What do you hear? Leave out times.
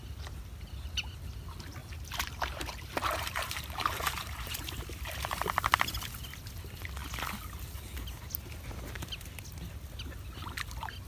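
Dogs wading through a shallow muddy puddle, with scattered small splashes and sloshing water.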